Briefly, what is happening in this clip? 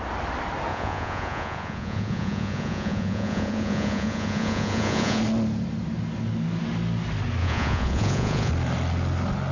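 Classic sports cars driving past one after another, with their engines revving and running. Each one swells up loudly as it passes close, several times over, with its engine pitch rising and falling as it accelerates by.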